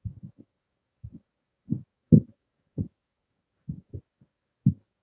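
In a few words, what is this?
thumps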